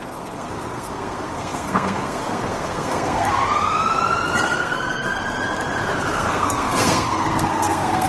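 A siren wailing: its tone rises about three and a half seconds in, holds, slides slowly down, and starts rising again near the end, over a steady background hiss.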